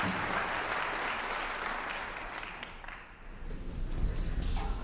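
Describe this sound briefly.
Audience applauding steadily in a concert hall.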